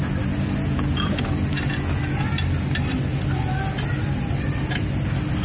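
A steady low rumble and a high, even insect drone, with a few faint metallic clicks as lug nuts are threaded by hand onto the wheel studs.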